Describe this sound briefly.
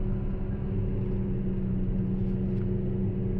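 John Deere 6115R tractor engine heard from inside the cab, running steadily under load while pulling a seed drill.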